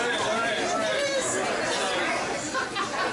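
Several people talking at once, their voices overlapping into steady chatter.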